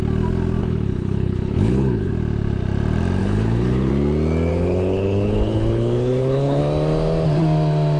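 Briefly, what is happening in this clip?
Turbocharged Suzuki Hayabusa's inline-four engine heard from the saddle, running at low revs.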